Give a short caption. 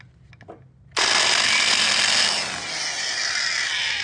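Electric valve seat grinder spinning its stone against a valve seat in an old cast-iron engine head.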